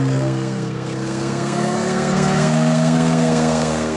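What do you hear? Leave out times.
Petrol two-stroke Titan ZG 80B engine and propeller of a large radio-controlled Piper Cub model in flight.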